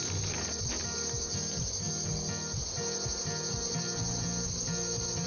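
Honeybees of a colony that left its hive buzzing at close range as they cluster on the ground and crawl back up a ramp into the hive, a low hum that comes and goes. Behind it runs a steady high-pitched insect chirring.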